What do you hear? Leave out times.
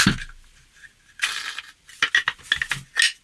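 A wooden screw-arm plane being handled and adjusted on a workbench: scattered knocks, clicks and scrapes of wood on wood.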